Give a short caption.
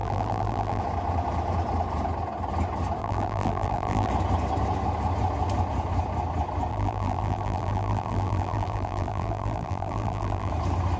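Cummins 250 non-turbo inline-six diesel of a 1970 XM818 6x6 army tractor truck running steadily, with no revving.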